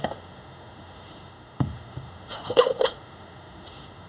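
Light knocks and taps of plastic cups being handled while a sock ball is tossed into and caught in them: a few separate knocks, with a quick cluster of them about two and a half seconds in.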